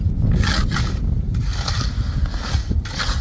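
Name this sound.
scraping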